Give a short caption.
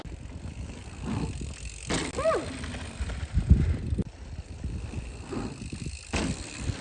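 Mountain bike being ridden over a dirt jump line: knobby tyres rolling and crunching on packed dirt, with a high freehub buzz in short spells while coasting.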